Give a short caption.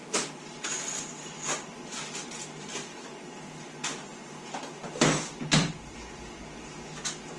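Hand tools and hardware being put away into a plastic toolbox on a wooden workbench: scattered knocks, clicks and clatter.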